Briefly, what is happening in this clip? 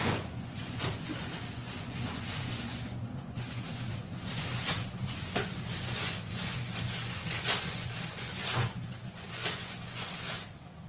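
Curry chicken simmering in a lidded pot on the stove: sizzling and bubbling that comes and goes over a steady low hum, with a few sharp knocks of kitchenware.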